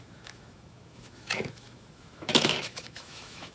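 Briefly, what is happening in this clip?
Craft materials being handled on a cutting mat: a cardboard package of 18-gauge floral wire, loose wire stems and a spool of ribbon. They make irregular bursts of rustling and scraping.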